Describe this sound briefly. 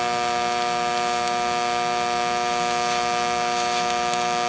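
Hobart TIG welder running a continuous arc: a steady electrical hum, with a few faint ticks.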